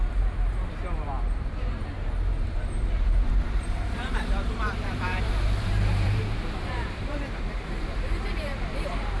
Sichuan Road, Shanghai - walking in the Street
walking in the Street, Binaural recordings, Zoom H6+ Soundman OKM II
Huangpu, Shanghai, China, 2 December